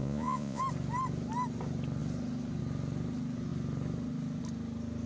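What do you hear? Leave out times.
A steady low motor-like drone.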